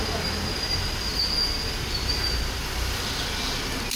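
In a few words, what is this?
traffic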